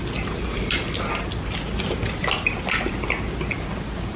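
A person chewing a mouthful of pizza close to the microphone, with scattered short wet mouth clicks and smacks.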